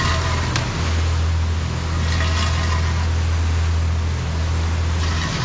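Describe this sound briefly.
Sport-fishing boat's engine running underway, a loud, steady low drone, with brief higher-pitched sounds over it now and then.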